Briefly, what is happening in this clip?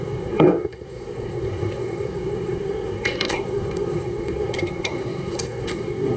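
Glass bowl knocking and clinking as it is handled.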